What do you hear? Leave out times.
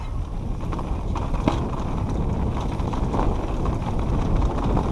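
Mountain bike ridden fast down a rough dirt forest trail: a continuous rumble of tyres over loose dirt and stones, with the chain and frame rattling and many small clicks and knocks.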